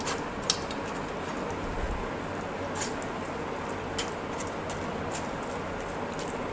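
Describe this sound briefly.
A metal spoon scraping and pressing wet jamun pulp through a stainless-steel mesh strainer, with scattered light clicks and taps of the spoon against the mesh over a faint steady hiss.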